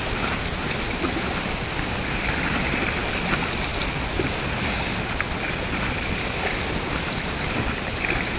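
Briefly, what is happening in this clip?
Kayak paddle blades dipping and splashing at intervals, with water slapping against the plastic hull and wind on the microphone.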